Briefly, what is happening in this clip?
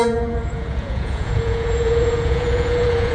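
Parade vehicles sounding their horns over a steady low truck-engine rumble.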